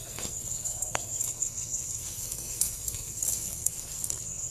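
Steady high-pitched chirring of crickets, with scattered sharp clicks and rustles of leaves and twigs as someone pushes through dense brush.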